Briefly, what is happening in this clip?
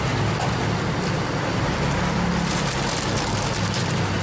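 Motor traffic passing close by: engines rise and fade over a steady background hiss, and one engine climbs in pitch as it speeds up late on. A few sharp clicks cut through now and then.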